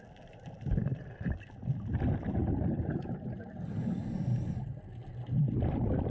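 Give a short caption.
Scuba diver breathing through a regulator underwater.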